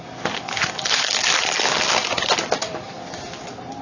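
A foil trading-card pack wrapper being torn open and crinkled: a run of rustling and crinkling starts about half a second in and lasts a little over two seconds, loudest in the middle, then fades to a few small rustles.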